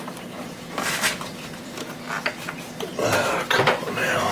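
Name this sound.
screwdriver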